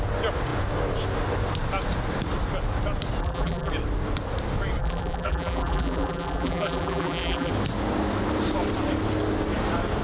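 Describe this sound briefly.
Steady low rumble of wind on an outdoor microphone, with occasional sharp knocks of a football being kicked and faint distant calls from the players.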